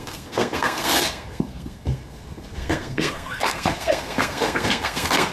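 A cat batting at a hanging fir branch: an irregular string of short rustles and swishes from the needles and twigs.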